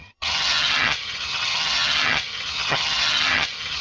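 Loud electrical buzz: a steady low hum under a dense hiss, starting about half a second in and shifting in level in steps every second or so, with one sharp click about three seconds in.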